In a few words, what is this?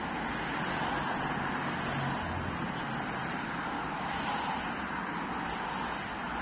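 vehicle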